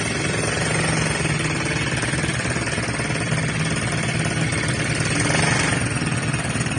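A 135 cc petrol ATV engine running steadily with a rapid putter as the quad moves along slowly.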